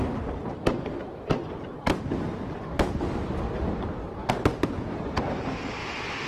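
Aerial firework shells bursting in irregular succession: about nine sharp bangs over a continuous low rumble of reports. A hiss builds near the end.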